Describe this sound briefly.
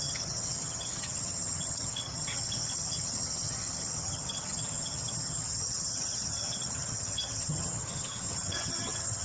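Insects buzzing steadily at a high pitch.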